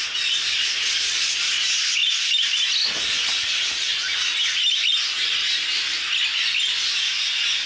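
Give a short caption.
A flock of English budgerigars chattering together: a dense, continuous, high-pitched twittering and warbling of many birds at once.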